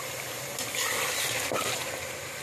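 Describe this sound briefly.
A metal spatula stirs chicken pieces and ginger-garlic paste in a metal pot, clinking and scraping against the pan in scattered knocks. Underneath is a steady low sizzle of the chicken frying in oil.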